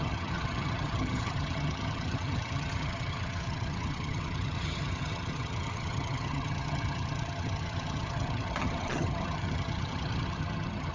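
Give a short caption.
Honda Acty kei truck's small engine idling with a steady low hum.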